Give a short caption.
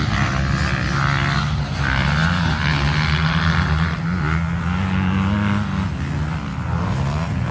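Several motocross dirt bikes riding a dirt track, their engines revving up and falling back again and again as the riders accelerate and shift through corners and straights.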